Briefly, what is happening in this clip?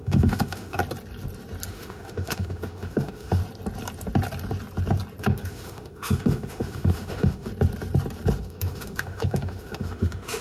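A metal fork stirring thick batter in a plastic bowl: irregular tapping and scraping against the bowl.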